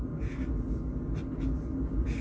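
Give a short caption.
Felt-tip marker strokes across sketchbook paper.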